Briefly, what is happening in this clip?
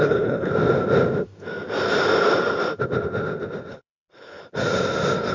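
Heavy, laboured breathing.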